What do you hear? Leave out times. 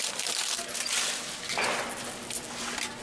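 Football trading cards and their pack wrapper being handled.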